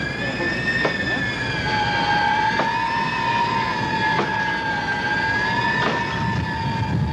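Eerie horror-film soundtrack drone: two held, slightly wavering high tones, the lower one joining about one and a half seconds in, over a low rumble with a few faint clicks.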